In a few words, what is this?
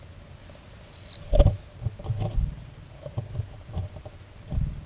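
great tit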